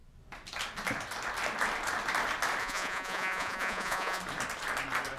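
Audience applauding, many people clapping at once. It starts about half a second in and holds steady.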